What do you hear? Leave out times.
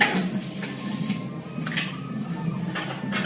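Steel parts and a large C-clamp clanking and knocking against a fabricated tractor front axle beam on a steel workbench: several sharp metal knocks, over a steady low hum.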